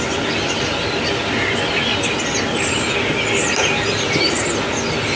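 Small birds chirping in the background over a steady hiss, with one sharp click about three and a half seconds in.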